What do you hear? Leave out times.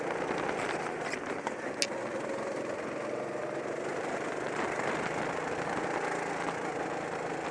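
Go-kart engine running hard, heard from the driver's seat, its note rising and falling as the kart accelerates and lifts for the bends.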